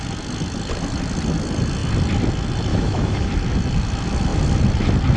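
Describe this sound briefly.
Wind buffeting the microphone of a camera on a moving road bike, a steady gusty rumble that slowly grows louder.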